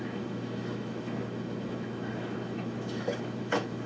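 Steady low hum of room background, with a faint click and then a single sharp click near the end.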